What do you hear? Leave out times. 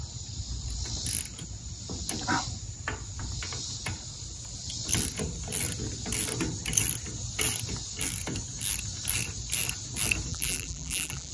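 Socket ratchet wrench clicking in quick runs of strokes as a bolt is turned in a tractor's rear transmission housing.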